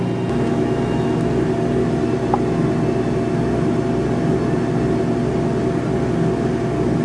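Low, steady droning hum of a dark horror underscore, thickening a little under half a second in.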